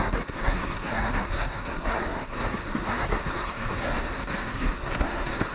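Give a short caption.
Commencal Meta V5 mountain bike rolling slowly over rough snow: a continuous crunching hiss of the tyres in the snow, broken by many irregular clicks and rattles from the bike.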